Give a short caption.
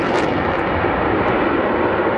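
Loud, steady jet roar of an RAF Eurofighter Typhoon's twin EJ200 turbofans in a display flypast, with afterburner lit.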